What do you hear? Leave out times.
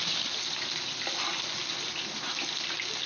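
Food frying in hot oil.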